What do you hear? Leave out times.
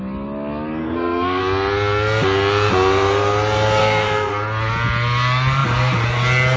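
Aprilia MotoGP racing motorcycle's V4 engine at full racing revs, climbing in pitch through a run of quick upshifts as it approaches.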